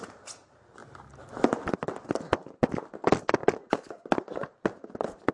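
Foam pool noodles smacking against each other and against the players in a rapid flurry of sharp slaps, several a second, starting about a second in.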